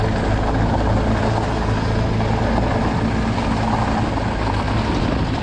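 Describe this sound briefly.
Motorcycle engine running at a steady speed while riding, with wind noise on the microphone.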